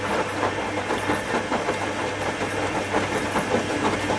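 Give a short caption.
Zanussi ZWF 1621 W front-loading washing machine running a rinse: water swishing and splashing with the wet laundry over a steady low hum.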